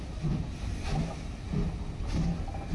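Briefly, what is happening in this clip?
Steam locomotive pulling away with a train of coaches.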